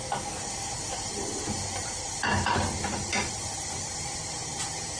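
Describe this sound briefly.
Curry gravy simmering and sizzling in a kadai as it is stirred with a spatula, the spatula knocking against the pan now and then.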